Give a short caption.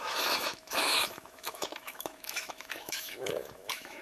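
Close-miked eating of kimchi ramen: wet chewing and crunching clicks throughout.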